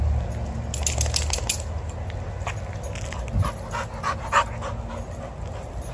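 A dog panting close by in quick, short breaths, heaviest about two and a half to four and a half seconds in, over a steady low rumble.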